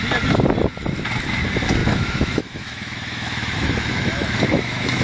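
ATV engine running at low speed as the quad wades through a shallow stream, with water splashing around the wheels. The engine dips briefly about halfway, then builds steadily toward the end.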